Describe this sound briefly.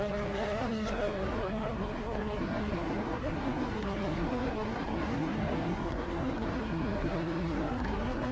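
Open-wheel race car's engine heard onboard, held at steady high revs.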